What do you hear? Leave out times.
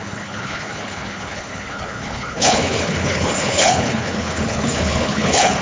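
Heavy diesel trucks running in slow traffic.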